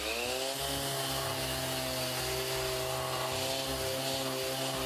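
Bosch random orbit sander with a 240-grit disc switched on, its motor spinning up to speed in the first second, then running steadily as it sands a wooden board. The dust extractor it is hooked to runs along with it.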